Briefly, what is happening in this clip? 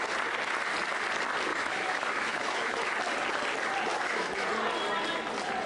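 Large audience applauding steadily and at length, a dense even clatter of many hands clapping.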